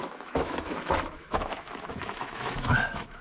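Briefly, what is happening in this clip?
Footsteps scrambling over loose stone, with irregular scuffs, knocks and scrapes.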